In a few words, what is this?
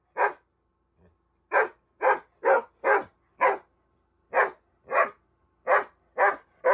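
dog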